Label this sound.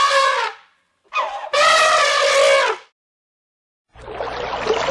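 elephant, water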